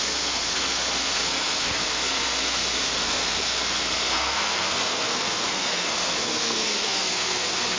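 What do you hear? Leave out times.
Weigh wagon's auger unloading soybeans, a steady rushing hiss of pouring grain over an engine's hum.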